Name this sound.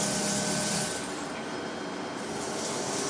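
factory machinery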